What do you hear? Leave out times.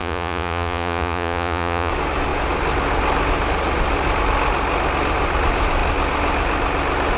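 Heavy diesel engine running steadily.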